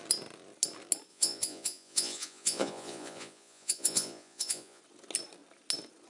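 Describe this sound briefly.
Two Metal Fight Beyblade spinning tops battling in a plastic stadium: their metal wheels collide and strike the stadium walls in rapid, irregular sharp clicks and knocks.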